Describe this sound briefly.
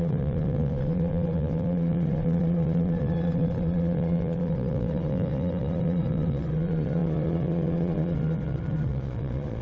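Mitsubishi Pajero Mini engine heard from inside the cabin, pulling steadily along a snowy road.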